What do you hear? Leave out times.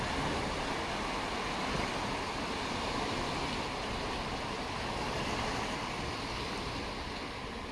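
Small sea waves breaking and washing up a sandy beach: a steady wash of surf that swells and eases gently, with wind rumbling on the microphone.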